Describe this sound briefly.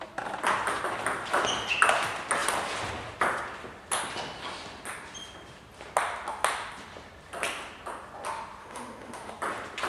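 Table tennis balls clicking off bats and the table during rallies: sharp clicks in quick, irregular runs, with more clicks from play at other tables in the hall.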